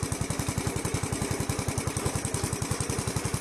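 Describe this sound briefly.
Lawn tractor engine running steadily with a rapid, even firing pulse while the tractor drives over grass.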